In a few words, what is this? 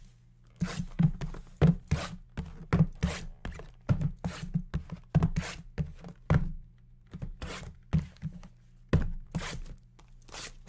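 cardboard boxes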